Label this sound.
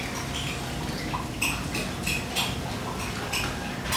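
dishes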